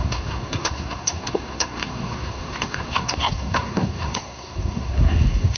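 Eating sounds: scattered sharp clicks and taps of chopsticks and duck bones against dishes, a few louder ones in the second half, over a low rumble of strong wind on the microphone.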